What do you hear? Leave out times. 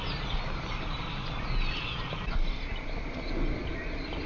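A distant flock of ducks calling: many faint, overlapping calls.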